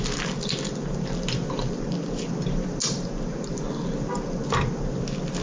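Close-up eating sounds: wet chewing and mouth smacks on an air-fried chicken wing pulled apart by hand, with a few sharp clicks, over a faint steady hum.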